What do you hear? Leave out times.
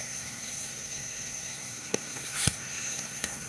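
Egg omelette frying in oil in a pan on a gas stove: a steady, soft sizzle.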